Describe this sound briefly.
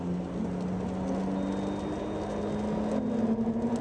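Nissan Skyline R33 GT-R's twin-turbo straight-six heard from inside the cabin at racing speed: the engine note climbs slowly through a long pull, falls back, dips and jumps several times in quick succession through downshifts.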